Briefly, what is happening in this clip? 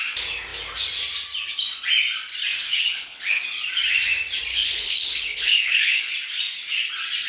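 A flock of pet budgerigars and cockatiels chattering, a continual run of short overlapping chirps and squawks.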